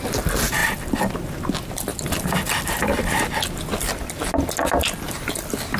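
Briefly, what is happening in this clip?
People eating bone-in khorkhog meat by hand: close chewing and biting, with irregular sharp clicks and taps from knives working meat off the bones on the wooden board.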